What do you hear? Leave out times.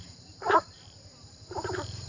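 Frogs croaking in a flooded field.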